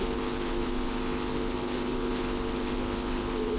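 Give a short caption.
Steady electrical mains hum with a buzz of many overtones and a thin high whine, unchanging throughout.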